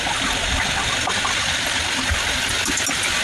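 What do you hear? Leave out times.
A poori deep-frying in hot oil in a kadhai.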